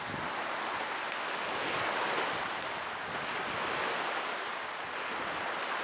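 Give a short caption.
Steady rushing outdoor noise that swells and fades slowly.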